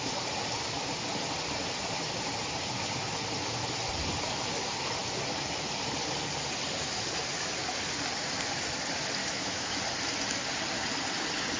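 Running water in a koi pond, a steady, even rush.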